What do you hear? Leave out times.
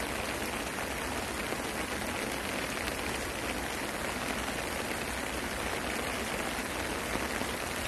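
Steady rain falling, a continuous even hiss, with an occasional louder drop striking close by.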